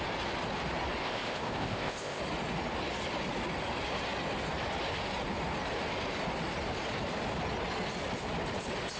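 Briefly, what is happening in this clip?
Grain hopper wagons of a freight train rolling past close by: the steady rumble and rattle of steel wheels on rail.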